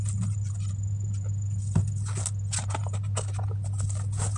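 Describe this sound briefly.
Small handling sounds at a desk: soft rustles and light taps as a phone and a pen are handled.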